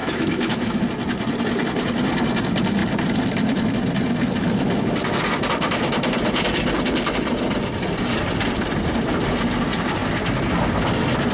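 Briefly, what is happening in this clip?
Automatic car wash heard from inside the car: rotating brushes, water jets and cloth strips beating and sluicing over the windshield and body in a loud, rumbling wash.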